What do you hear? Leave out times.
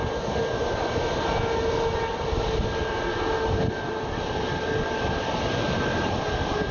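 Boeing 737 MAX 8's CFM LEAP-1B turbofans at low power as the airliner taxis slowly along the runway: a steady jet whine with a few held tones.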